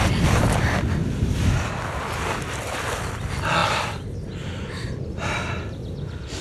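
A young woman breathing heavily in uneven, gasping breaths, about one breath a second, as she gets over a fright. A low rumble of wind on the microphone underlies the first two seconds.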